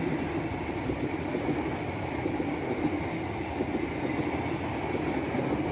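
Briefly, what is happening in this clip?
A passenger train's coaches rolling past close by.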